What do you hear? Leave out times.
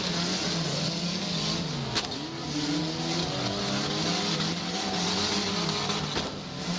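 Stock car engine heard from inside the caged cockpit while racing on a dirt track.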